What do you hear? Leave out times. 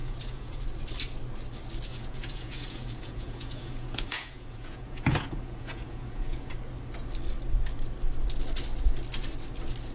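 Lemon pepper seasoning shaken from a shaker onto catfish fillets: two spells of quick, fine rattling with a few sharp knocks in between, over a low steady hum.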